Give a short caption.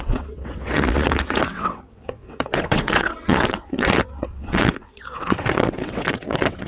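Broken clay pot pieces being bitten and chewed close to a clip-on microphone.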